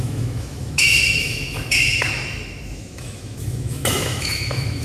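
Badminton rally: rackets striking a shuttlecock about three times, roughly a second apart, each hit a sharp crack with a short high ring. A steady low hum runs underneath.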